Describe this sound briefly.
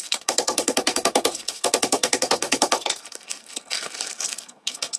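Metal meat tenderizer mallet pounding pork chops sealed in a plastic zip-top bag on a plastic cutting board, flattening and tenderizing the meat.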